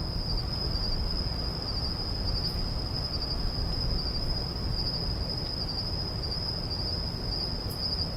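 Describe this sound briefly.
Crickets trilling in a steady, unbroken night chorus, one high, even pitch, over a low rumble of light wind, with a few faint high ticks scattered through.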